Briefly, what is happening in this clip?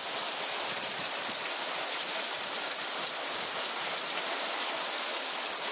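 Heavy rain pouring steadily onto pavement, puddles and tree leaves: an even, unbroken hiss.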